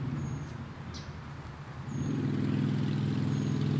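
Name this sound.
softball bat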